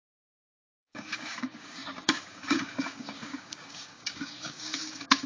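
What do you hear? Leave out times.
Irregular light knocks, scuffs and rustling as a puppy runs through grass with a plastic bucket over her head, the bucket bumping and scraping along the ground.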